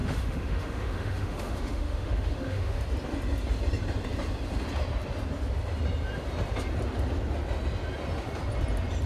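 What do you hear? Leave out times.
Double-stack intermodal container train rolling past, its well cars' wheels clacking over the rail joints over a steady low rumble.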